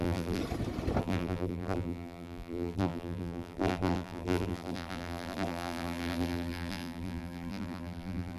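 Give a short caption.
Dennis Elite 6 refuse lorry at work: its engine and the Terberg bin lift's hydraulics run with a steady hum, among knocks and clatter from wheelie bins of glass, tins and plastic being tipped.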